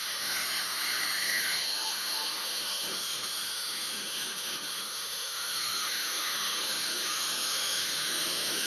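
Corded electric power tool cutting a corrugated metal roofing panel: a continuous motor buzz with a hissing cutting noise, its pitch slowly wandering up and down as the tool is pushed along the sheet.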